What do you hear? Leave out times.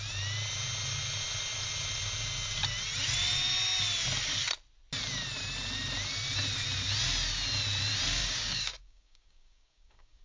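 Milwaukee cordless drill drilling a hole in the awning's metal rail for a guy-line eyelet.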